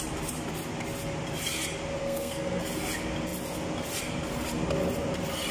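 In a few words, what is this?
scraping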